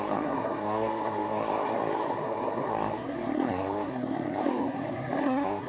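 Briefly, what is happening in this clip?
ATV engine running under way.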